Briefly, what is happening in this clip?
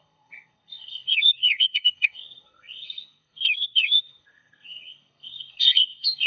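Black-breasted oriental magpie-robin (kacer) singing in short, rapid phrases of whistles, chirps and trills.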